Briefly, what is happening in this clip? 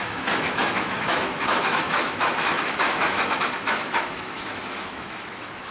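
Freight train of box wagons rolling past and drawing away.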